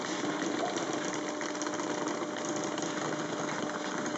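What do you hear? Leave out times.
Fleischmann model steam locomotive from a 1963 start set running along its track: the small electric motor and gearing give a steady hum.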